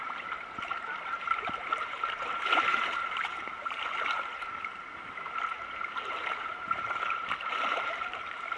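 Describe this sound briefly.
Sea water sloshing and lapping against a camera held at the waterline, rising and falling irregularly, with a steady high whine underneath.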